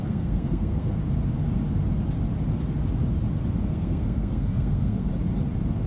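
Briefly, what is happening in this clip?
Steady low rumble inside an airliner's passenger cabin during its descent to land: engine and airflow noise, unchanging throughout.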